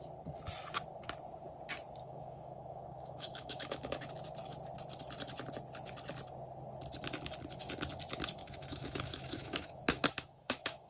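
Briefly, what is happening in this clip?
Eyeshadow powder being scraped out of palette pans with a small pick, in runs of fine scratchy strokes.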